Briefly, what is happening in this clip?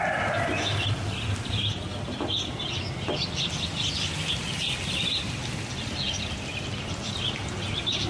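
Chopped onion, capsicum and carrot being stir-fried in oil in a nonstick wok.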